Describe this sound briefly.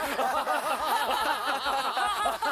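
A group of children and adults laughing together on cue, many voices overlapping, as part of a laughter-therapy exercise.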